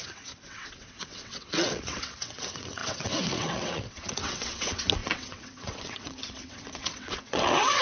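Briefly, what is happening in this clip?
Fabric zippered pencil case being handled, with its zipper rasping and the fabric rustling and scraping under the hands.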